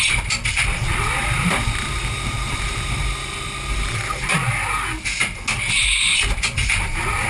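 Haas Super Mini Mill 2 CNC mill running its program, its end mill cutting aluminium under flood coolant. The mechanical running is steady, with many short clicks and a few brief rising and falling whines. A loud hissing burst comes at the start and again about six seconds later.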